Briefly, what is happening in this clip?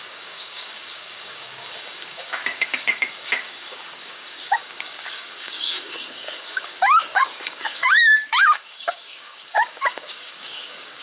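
Puppies whimpering and crying in high, wavering cries that come in scattered bunches.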